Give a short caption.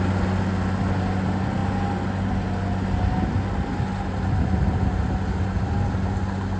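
Heavy diesel engine of earthmoving machinery running steadily under load.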